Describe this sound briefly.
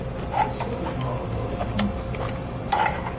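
Chopsticks and utensils clinking and scraping against stoneware bowls and a small side-dish plate, with a few sharp clacks.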